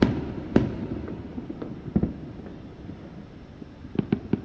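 Distant fireworks going off: two sharp bangs near the start, another about two seconds in, and a quick run of three bangs near the end, over a steady background hiss.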